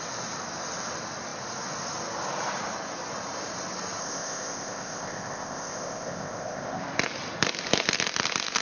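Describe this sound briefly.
Mama Mia ground fountain firework spraying sparks with a steady hiss.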